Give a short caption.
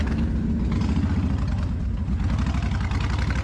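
Motorcycle engine running under way, heard from the bike itself.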